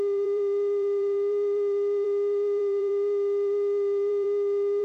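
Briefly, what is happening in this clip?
Broadcast test tone at 420 Hz, sent with color bars to mark that the TV station is off the air: one steady, unbroken pitch with faint higher overtones.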